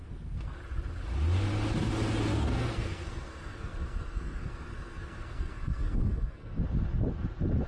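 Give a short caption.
Honda Passport's 3.5-litre V6 revving under load while the SUV sits stuck to the frame in a rut, its wheels spinning in the dirt without getting it out; this is a brake-lock attempt to find traction.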